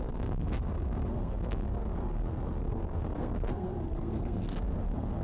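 Inside the cabin of a BMW 120d driven hard: the four-cylinder turbodiesel's engine note shifts in pitch under a loud, steady rumble of road and wind noise that overloads the microphone. A few sharp clicks or rattles cut through.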